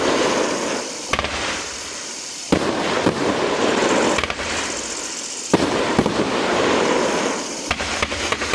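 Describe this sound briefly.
A 42-shot fan-cake firework (the Doremi 'Bloody Soul' 500-gram cake) firing, with sharp reports from shots and bursts over a continuous hiss and crackle.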